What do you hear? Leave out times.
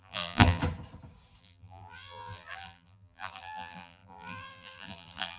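Hungry house cats meowing for food, about five drawn-out meows one after another.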